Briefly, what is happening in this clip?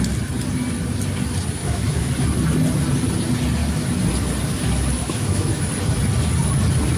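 A loud, steady low rumble with no distinct events.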